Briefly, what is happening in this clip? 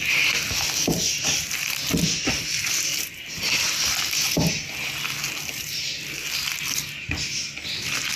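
A hand squeezing and kneading mashed boiled potato with spices in a bowl: soft, irregular squishing and crackling, with scattered sharp clicks.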